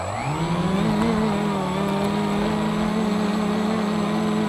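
Scratch-built FPV quadcopter's motors and propellers, close up from the quad's own camera. The buzz rises in pitch over about the first second as the motors throttle up, then holds a steady pitch in flight.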